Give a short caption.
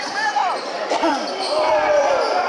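Basketball shoes squeaking on a hardwood gym court during play: many short high squeaks, rising and falling and overlapping, with voices calling out.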